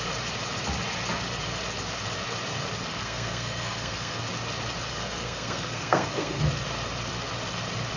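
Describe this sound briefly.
Chicken hearts, onion and garlic cooking in soy sauce and vinegar in an aluminium pot: a steady sizzle with a few sharp pops scattered through, as the vinegar cooks off.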